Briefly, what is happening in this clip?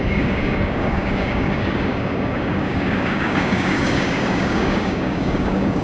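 Intermodal freight train cars rolling past on the rails, a steady rumble of wheels on track with some clickety-clack.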